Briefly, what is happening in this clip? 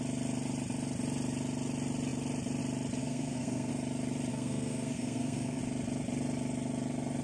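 An on-board engine running steadily at a constant speed: a loud, even drone whose pitch does not change.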